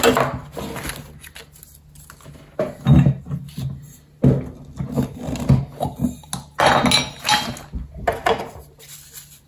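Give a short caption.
Scattered knocks, taps and rustles of paper and art materials being handled on a wooden drafting table, over a faint steady hum.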